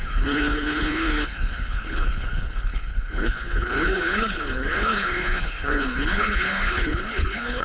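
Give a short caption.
Motocross bike's engine under hard riding, revving up and dropping back again and again with each throttle and gear change, the pitch climbing and falling throughout.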